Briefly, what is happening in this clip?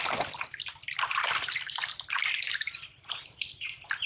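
Two live fish thrashing in a plastic tub of water, sloshing and splashing in irregular bouts.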